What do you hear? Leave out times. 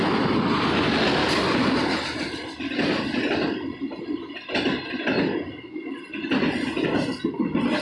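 Freight train of autorack cars rolling past close by: a loud, continuous rumble of wheels and car bodies, with repeated clacks as the wheels cross rail joints.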